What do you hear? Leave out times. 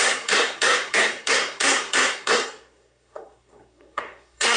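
Hammer blows on a punch against a motorcycle's steering-head bearing race, metal on metal: a single hit.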